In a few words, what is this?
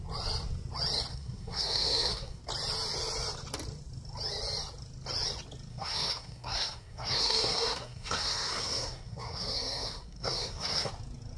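RC car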